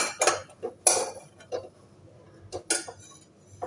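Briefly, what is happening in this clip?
A metal utensil scraping and clinking against a steel kadai as cooked Maggi noodles are scooped out into a plastic bowl: irregular scrapes and knocks, a few of them loud.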